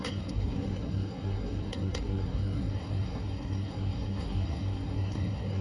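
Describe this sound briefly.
A spoon clinking against a plate while plov is being eaten.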